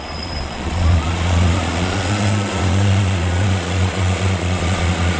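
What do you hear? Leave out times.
Diesel passenger train running close past the platform.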